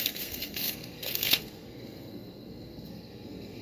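Plastic packaging crinkling briefly as a package of nail-art plates is opened, once at the start and again about one and a half seconds in.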